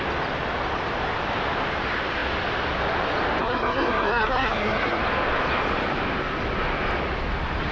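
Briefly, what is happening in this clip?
Airbus A350 jet airliner's engines and airframe as it touches down and rolls out along the runway: a steady jet rush that swells and eases several times, with a faint whine over it.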